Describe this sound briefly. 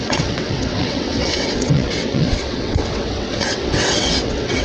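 Kitchenware handled while a bowl of grated carrot, chopped onion and green chilli is tipped and scraped by hand onto flour in a basin: scattered light clicks and knocks.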